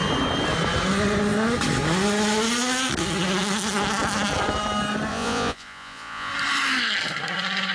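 World Rally Car turbocharged engines accelerating hard past on gravel stages, the engine note climbing again and again through upshifts, in several separate passes cut one after another. Near the end one car comes in louder and louder and passes with a burst of gravel and tyre noise, then its engine note holds steady.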